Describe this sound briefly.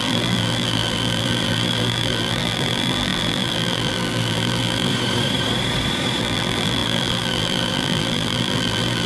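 Philips Walita food processor motor running with a steady high whine as it chops raw chicken with oats, egg, onion and green onion.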